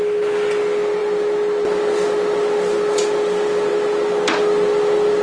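Table saw motor running steadily with a constant whine, plus a few light clicks of wood being handled at the fence.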